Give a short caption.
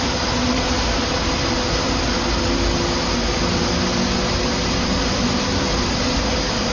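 Steady hiss with faint steady hum tones and no distinct events: the background noise of a computer screen recording's microphone.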